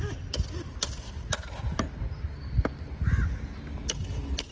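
Hammer striking while an ox's hoof is trimmed and shod: sharp, ringing taps about two a second, with a pause in the middle.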